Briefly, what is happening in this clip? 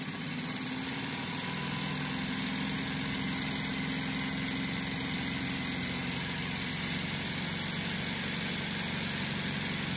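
Electric sewing machine running at a steady speed as it stitches a patch onto fabric.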